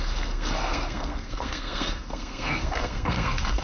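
Water pouring and trickling steadily out of a pool filter tank's open drain onto the ground as the filter is emptied. A few short knocks come near the end.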